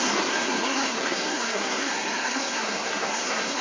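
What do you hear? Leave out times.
Freight cars (covered hoppers and tank cars) rolling past at speed: a steady rumble and rattle of steel wheels over the rails.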